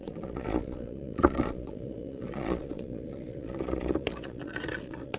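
Knife scraping minced garlic into a skillet, then a hand-crank can opener cutting around a can lid: a run of quick metallic clicks and scrapes.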